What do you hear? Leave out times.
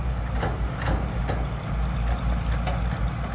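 Diesel engines of hydraulic excavators running steadily.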